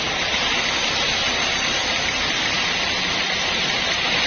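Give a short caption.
Sawmill band saw running and ripping lengthwise through a thick slab of old hardwood, a steady hissing whine that continues throughout.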